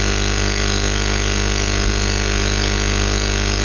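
Steady low electrical hum with a buzz, mains hum in the recording chain, and one soft click about two seconds in.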